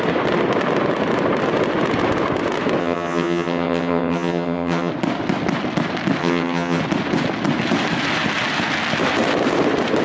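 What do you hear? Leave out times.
Aerial mascletà fireworks by Pirotecnia Valenciana: a dense, unbroken barrage of firecracker bangs and crackle bursting overhead in daylight.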